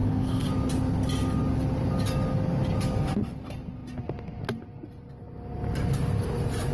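Heavy machinery engine running steadily with a low rumble and a faint hum. The hum drops away about halfway through, the level dips briefly and comes back up, and there is one sharp click in the lull.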